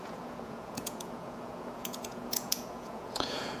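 A handful of light clicks and taps from small night-vision pod parts being handled and fitted by hand, over a faint steady hum.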